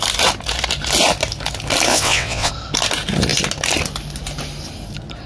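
Foil wrapper of a Pokémon booster pack torn open and crinkled by hand, in irregular crackling bursts that thin out about four seconds in as the cards are drawn out.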